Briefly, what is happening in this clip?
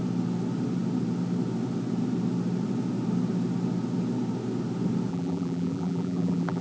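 A steady low hum with a faint hiss, unchanging throughout.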